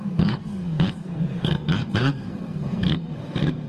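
Audi quattro's turbocharged five-cylinder engine revved in quick repeated blips, the revs rising and falling about twice a second. Sharp pops from the exhaust crack out between the blips.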